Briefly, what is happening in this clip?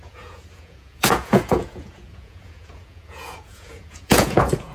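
Splitting maul striking hardwood rounds.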